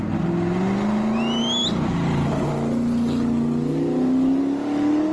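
Cobra-style roadster's engine accelerating past, its pitch climbing, dropping briefly about two seconds in, then climbing again as the car pulls away. A short rising chirp sounds about one and a half seconds in.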